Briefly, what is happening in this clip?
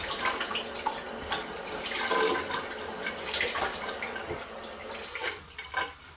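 Kitchen faucet running as dried chiles are rinsed under the stream in the sink.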